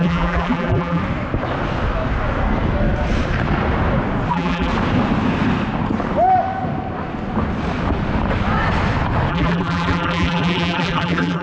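Ice hockey play heard from a helmet-mounted camera: a steady rush of skate blades on the ice and air noise on the microphone, with indistinct player voices echoing in the rink, including a short call about halfway through.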